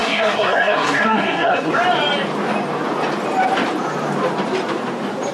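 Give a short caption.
Theme-park mine train running through a dark mine tunnel with the ride's show audio playing.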